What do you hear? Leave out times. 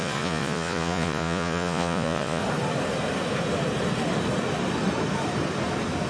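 Steam train standing at the platform: a loud, steady rushing rumble with no distinct beat.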